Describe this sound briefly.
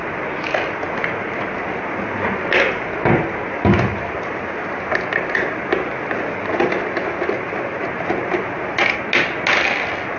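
Scattered knocks and clicks of a Sanyo projector's casing being handled and turned over on a wooden table while its side screws are undone, over a steady background hiss.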